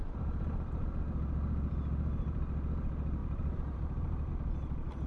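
Honda Rebel 1100's parallel-twin engine running steadily, heard from the moving bike with road and wind noise.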